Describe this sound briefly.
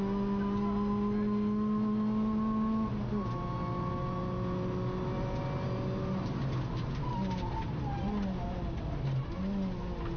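Ford Fiesta ST rally car's 2.0-litre four-cylinder engine heard from inside the cabin, held at high revs with the pitch slowly climbing.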